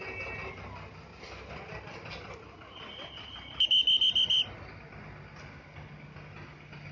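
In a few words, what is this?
bus horn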